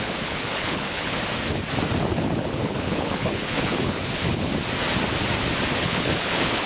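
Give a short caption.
Hardraw Force waterfall in spate after a night's rain: a loud, steady rush of heavy falling water and the churning, flooded stream below it.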